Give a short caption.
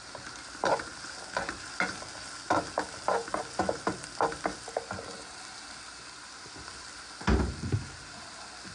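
Diced red onion sizzling steadily in oil in a nonstick frying pan.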